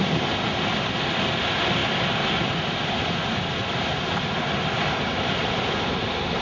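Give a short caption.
Wind buffeting the microphone over waves breaking on the beach, a loud, steady rushing noise.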